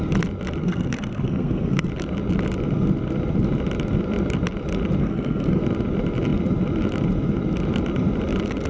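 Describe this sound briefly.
Mountain bike with a knobby tyre rolling over snow-covered lake ice: a steady rumble of tyre on snow, with frequent small clicks and rattles and wind on the microphone.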